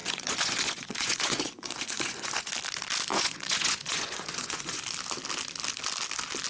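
Crinkling and rustling of packaging being handled: LEGO advent calendar cardboard and plastic, with irregular crackles all through.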